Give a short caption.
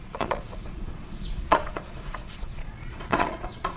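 Red plastic lower fairing cover of a Kawasaki Vulcan Voyager being worked loose from its clips by hand: a handful of scattered plastic clicks and knocks.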